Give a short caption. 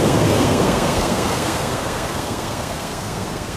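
Sea waves washing up on a sandy beach.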